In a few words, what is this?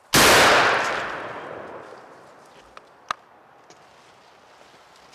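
shotgun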